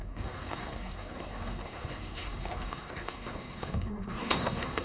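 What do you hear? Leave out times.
Wire whisk beating a thick, creamy batter in a ceramic bowl: a quick, uneven patter of the wires tapping and scraping against the bowl.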